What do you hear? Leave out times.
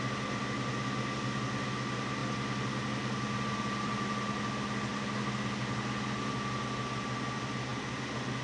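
A steady mechanical hum that holds one pitch, broken by a few sharp clicks.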